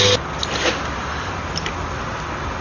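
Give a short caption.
Small metal lathe running steadily while turning a plastic gear blank, a motor-and-gear hum with a few held tones.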